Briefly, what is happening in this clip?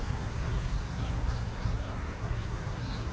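Steller's jays' wings flapping as the birds hop, land and take off close by, over a steady background hiss. Scattered faint ticks run through it.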